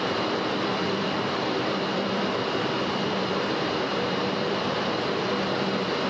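Steady factory machinery noise: an even rushing sound with a faint low hum and a thin high whine, unchanging throughout.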